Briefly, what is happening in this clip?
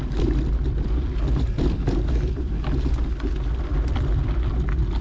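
Mountain bike rolling along a dirt trail: a steady low rumble of tyres and wind on the riding camera's microphone, with occasional sharp clicks and rattles from the bike over rough ground.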